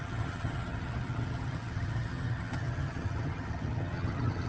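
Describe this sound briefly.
Small crawler bulldozer's diesel engine running steadily as it pushes wet soil.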